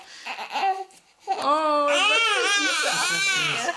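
Newborn baby crying: a long, high, wavering wail that starts about one and a half seconds in, while his inked foot is held and wiped.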